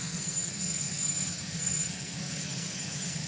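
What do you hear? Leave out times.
Marine One, a Sikorsky VH-3 Sea King helicopter, running on the ground with its rotors turning: a steady low drone with a steady high-pitched whine above it.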